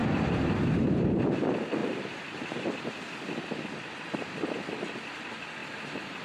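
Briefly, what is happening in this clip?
Freight train's covered hopper and tank cars rolling past, a steady rumble and rattle of wheels on rail.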